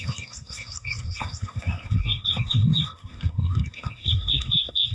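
Ducklings peeping: short, high, falling peeps repeated several times a second, growing louder near the end.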